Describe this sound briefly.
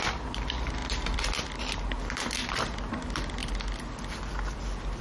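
Irregular sharp clicks and light crinkling from long fingernails and hands handling a new Samsung Galaxy A52s 5G smartphone still wrapped in its protective plastic film.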